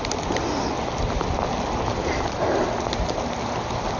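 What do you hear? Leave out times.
Rain falling steadily, with many scattered drops ticking sharply close to the microphone.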